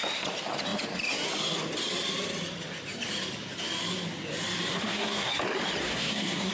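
Radio-controlled monster trucks racing over a concrete floor: motors whining, rising and falling as they speed up and slow, over the rattle of drivetrains and tyres.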